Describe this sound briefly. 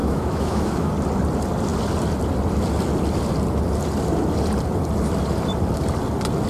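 Steady low rumble of a large cruise ship's engines and machinery carrying across open water, unchanging throughout.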